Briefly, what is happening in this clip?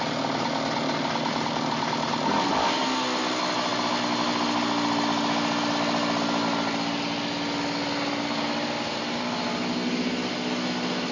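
OMC engine running unevenly, its speed wandering up and down, on its first run in 30 years.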